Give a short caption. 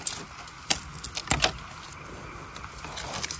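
Dry bamboo stalks and burnt leaf litter crackling and clicking in scattered sharp snaps as a person pushes through a dry bamboo clump and steps on the debris.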